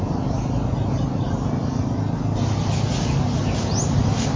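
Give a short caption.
Rural outdoor ambience: a steady high-pitched insect drone, such as crickets, over a low steady hum.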